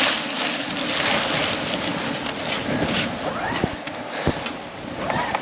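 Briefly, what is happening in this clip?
Wind and sea rushing past a sailboat under way, with wind buffeting the microphone.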